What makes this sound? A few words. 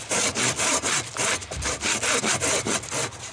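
handsaw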